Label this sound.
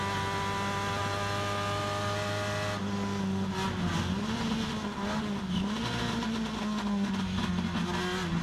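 race car engine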